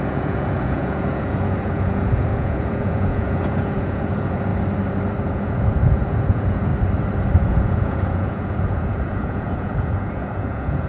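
Kubota tractor's diesel engine running steadily as it pulls a rotary tiller through a flooded paddy, growing slightly fainter near the end as it moves away.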